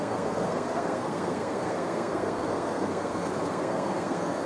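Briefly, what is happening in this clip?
Fiber laser marking machine with a rotary attachment running steadily while it marks a glass bottle: a loud, even whirring noise with a faint low hum.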